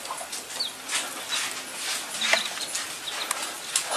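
Young chicks peeping faintly: a few short, high chirps scattered through the quiet.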